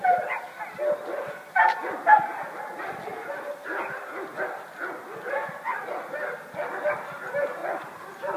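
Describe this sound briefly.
Dogs barking and yipping.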